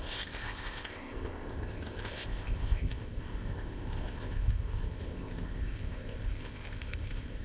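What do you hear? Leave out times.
A bicycle ridden on an asphalt road: steady tyre and road rumble with wind on the microphone.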